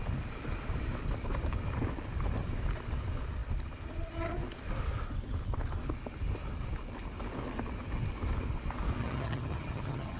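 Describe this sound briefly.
Wind buffeting the microphone over the rattle and rumble of a mountain bike descending a dirt and leaf-litter trail, with many small clicks and knocks as the bike runs over bumps.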